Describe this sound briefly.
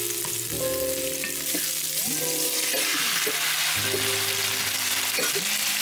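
Chopped chilies and garlic frying in oil in a ceramic pan, with a wooden spatula clicking and scraping against the pan.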